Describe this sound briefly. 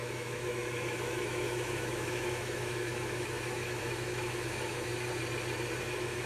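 Belt-driven spindle of a CNC-converted Grizzly G0704 mini mill and its VFD-driven motor running steadily at 60 Hz, about 3,060 rpm.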